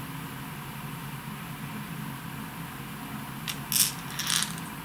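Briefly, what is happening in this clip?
Hard plastic fishing lures handled by hand: a few short, sharp clicks and rattles as lure bodies and treble hooks knock against each other, spread out with long gaps, over a faint steady low hum.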